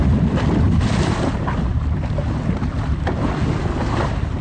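Wind buffeting the microphone over the wash of open-sea water along the side of a moving boat.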